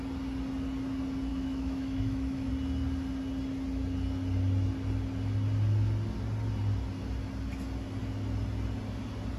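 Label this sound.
singing bowl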